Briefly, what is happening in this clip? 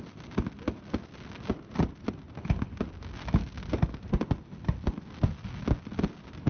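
Aerial fireworks going off in a continuous rapid barrage: many sharp bangs, some very loud, over a dense stream of smaller pops and crackling.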